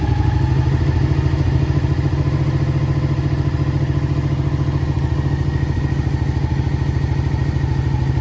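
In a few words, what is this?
motorcycle engine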